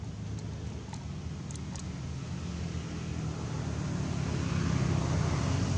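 A motor vehicle's engine running close by, a steady low hum that slowly grows louder as it approaches.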